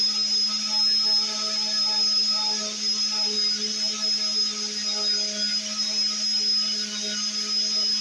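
Electric random orbital sander running steadily against a wooden chair leg, easing its edges and corners. A constant low motor hum with a thin, steady high whine over the hiss of the pad on the wood.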